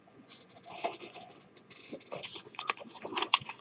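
Hands opening a sealed Panini Select trading-card box and handling its foil packs: a run of light crinkles, scratches and clicks of plastic wrap and cardboard, getting busier after about two seconds.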